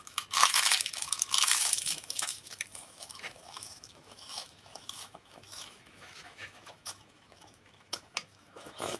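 Crunching as a person bites into and chews a crisp toasted bread slice topped with grated sausage and cheese. The crunches are loudest for the first two seconds or so, then give way to quieter chewing with scattered small crackles.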